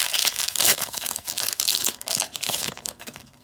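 Foil wrapper of a Pokémon Shining Fates booster pack being torn open and crinkled by hand, a dense crackling that dies away near the end.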